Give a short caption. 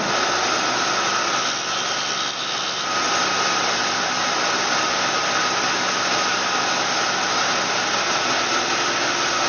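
CNC milling machine cutting the ramp of a billet snowmobile clutch helix with an end mill under flood coolant. The spindle and cutter give a steady whine over a noisy hiss.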